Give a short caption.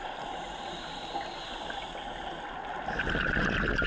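Scuba breathing heard underwater.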